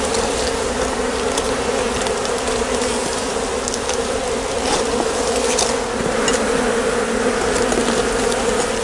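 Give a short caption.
Steady buzzing hum of a disturbed honeybee colony swarming around its opened nest in a hollow pine trunk, with scattered faint clicks and scrapes of a hand tool working in the cavity.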